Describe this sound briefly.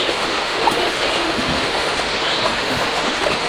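Steady rushing noise like running water.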